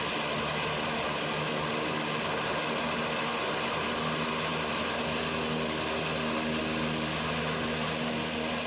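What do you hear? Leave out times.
Pilatus PC-6 Porter's turboprop engine running with the propeller turning as the plane taxis: a steady high turbine whine over the propeller's drone.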